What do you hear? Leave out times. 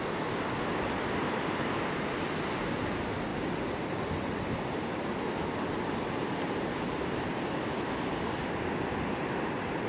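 Pacific Ocean surf: waves breaking and washing up a sandy beach, a steady rush of noise whose tone shifts slightly a few times.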